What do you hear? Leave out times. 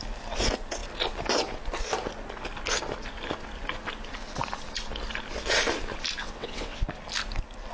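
Close-miked eating: a person biting and chewing skewered oden such as fish cakes and fish balls, a steady run of small wet mouth clicks with a few louder bites.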